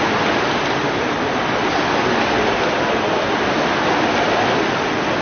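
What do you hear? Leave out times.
Many air-braked rowing ergometer flywheels spinning at once, a loud steady rushing din that swells faintly with the rowing strokes.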